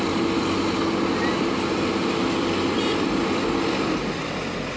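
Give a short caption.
JCB 3DX backhoe loader's diesel engine running steadily under load while the backhoe digs.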